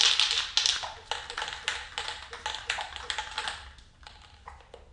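Mixing ball rattling rapidly inside an aerosol can of acrylic primer filler as the can is shaken hard to mix the primer before spraying. The rattling stops about four seconds in, leaving a few lighter clicks.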